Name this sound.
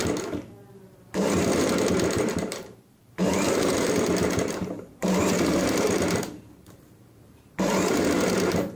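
sewing machine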